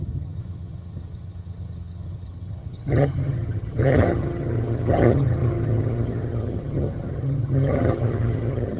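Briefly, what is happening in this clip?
Exhaust of a 2013 MINI Cooper S (R56 LCI, N18 turbocharged four-cylinder) with the rear silencer deleted, heard at the twin tailpipes. It runs at a steady idle just after start-up.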